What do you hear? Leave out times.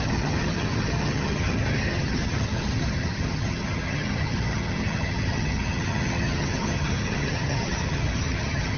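CSX freight train's open-top hopper cars rolling past on the rails: a steady, continuous rumble of wheels on track, heaviest in the deep low end.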